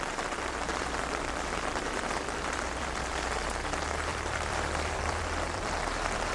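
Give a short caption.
Steady rain falling on wet pavement, an even hiss.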